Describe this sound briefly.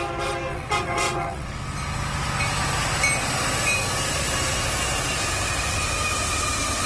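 Union Pacific freight train passing.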